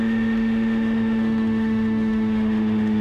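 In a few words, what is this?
model plane motor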